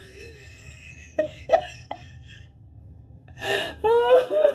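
A woman laughing: a sharp breath at the start, breathy laughs with short bursts over the first couple of seconds, then a louder run of laughter near the end.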